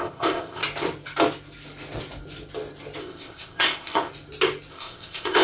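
Stainless-steel chicken plucker drum being handled and fitted together: a string of light clicks and metallic knocks, the loudest a sharp knock near the end.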